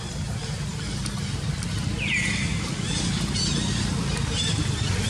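Outdoor ambience: a steady low rumble with a few short high-pitched animal calls over it, the clearest a single falling squeal about two seconds in.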